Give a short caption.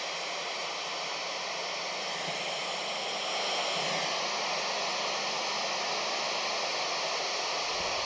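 Steady hiss of FM static from a Kenwood handheld 2-meter amateur radio with its squelch open, tuned to the ISS downlink while no voice is coming through.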